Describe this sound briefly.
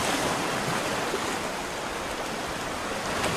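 Small sea waves breaking and washing up a sandy beach, with some wind on the microphone.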